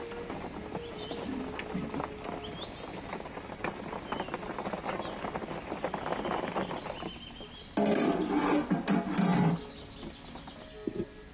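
Wood fire crackling under a large aluminium pot, with birds chirping. About eight seconds in, a loud metallic clatter lasting under two seconds ends in a sharp clang as the pot's metal lid goes on.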